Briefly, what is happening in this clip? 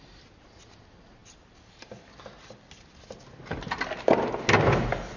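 A car battery being worked loose and lifted out of its tray.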